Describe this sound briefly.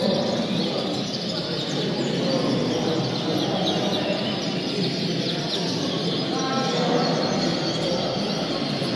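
Many caged show canaries chirping and singing at once: a dense, continuous chorus of quick high calls over a steady low background noise.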